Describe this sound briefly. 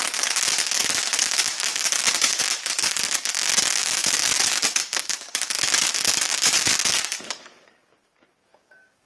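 'Short Stack' ground fountain firework spraying sparks with a loud, steady hiss.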